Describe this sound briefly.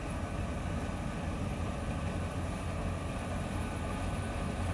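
Balkar combine harvester running steadily as it cuts ripe rice, its diesel engine humming under the clatter of the cutter bar, reel and threshing drum.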